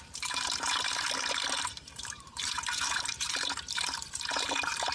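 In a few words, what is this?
pouring water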